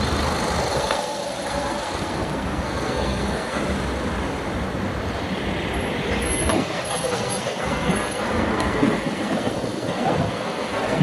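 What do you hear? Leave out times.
Town street traffic noise.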